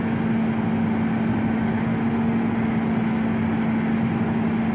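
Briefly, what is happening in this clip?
Utility bucket truck's engine running steadily at idle, powering the raised hydraulic boom, with a constant hum under the engine noise.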